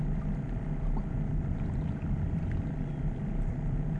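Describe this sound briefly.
A distant motor drones steadily at a low pitch.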